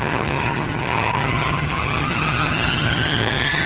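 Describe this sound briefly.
Ilyushin Il-76 four-engine jet transport on the taxiway.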